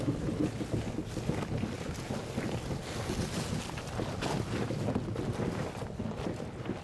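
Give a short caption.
Continuous rumbling clatter of a Polaris Ranger EV electric utility vehicle crawling over rocks: tyres crunching and the body and cab knocking and rattling, with no engine sound under it.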